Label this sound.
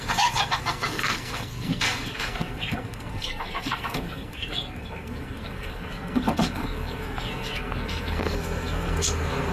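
chicken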